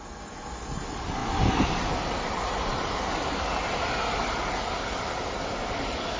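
PKP Intercity ED161 Dart electric multiple unit passing at speed: the rumble of its wheels on the rails builds, is loudest as the front goes by about one and a half seconds in, then carries on steadily as the coaches roll past, with a high whine that falls slightly in pitch.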